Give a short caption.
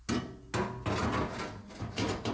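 Irregular clunks, taps and light rattles of a car's sheet-metal body panels as a replacement front nose panel is handled and pushed into place against the body.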